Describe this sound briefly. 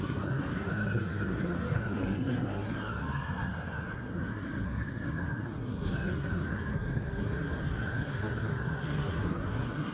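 Propane weed-burner torch (Weed Dragon) burning steadily as it chars a pine board.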